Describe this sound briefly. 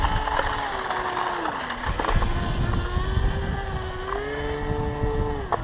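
Brushless electric motor and propeller of an RC airboat whining, the pitch rising and falling over and over with the throttle as it slides across snow.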